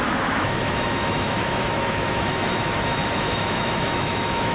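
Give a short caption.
Lockheed C-130 Hercules's four turboprop engines droning steadily, heard from inside the cargo hold.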